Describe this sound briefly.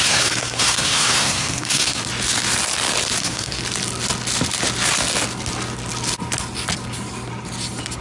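Plastic bubble wrap being pulled open and handled: dense crinkling and rustling with many sharp crackles.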